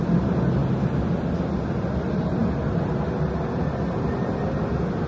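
Steady low rumble of a moving vehicle, even and unbroken, with a few faint steady tones above it.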